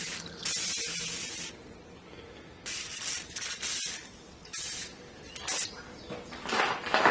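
Wet hand-sanding of a hardened steel wakizashi blade: about six irregular hissing bursts of water being sprayed onto the blade and sandpaper strokes along it.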